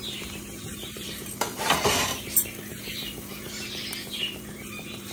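Frying pan with an omelette cooking on a stovetop: a steady low hum under faint scattered high chirping sounds, and a brief clatter of the pan about two seconds in.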